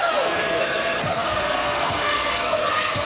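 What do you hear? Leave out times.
Basketball being dribbled on a hardwood court during live game play, over the steady murmur of the arena crowd.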